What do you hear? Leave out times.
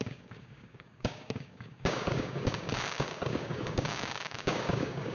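A Bonfireworks 'Whispering Waves' 16-shot fireworks cake firing.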